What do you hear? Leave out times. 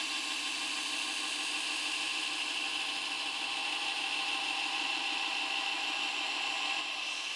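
Belt grinder running with a steel knife blade pressed against its worn abrasive belt, grinding the edge bevel.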